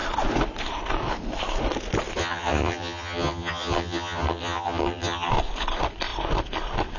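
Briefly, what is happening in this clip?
Close-up crunching and chewing of frozen shaved ice, bitten from packed handfuls.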